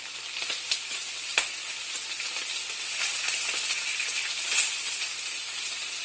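Steady crackling sizzle of food frying, with scattered sharp clicks, the loudest about a second in.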